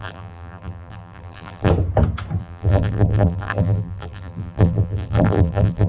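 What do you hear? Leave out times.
Lock picks scraping and clicking inside the seized lock of an old wooden cedar chest, with irregular knocks and rattles against the wood as the lock is worked.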